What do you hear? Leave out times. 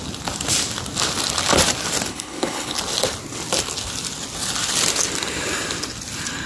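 Dry fallen leaves rustling and crackling under a hand clearing the leaf litter on the forest floor, in irregular spells with a few sharp clicks.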